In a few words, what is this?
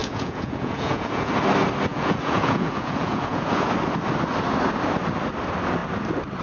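traffic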